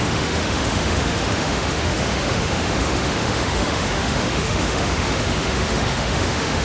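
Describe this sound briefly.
Steady pink noise: an even, unchanging hiss that is fullest in the low end and thins toward the top.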